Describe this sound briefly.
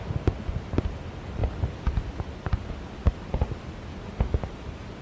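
Fireworks display.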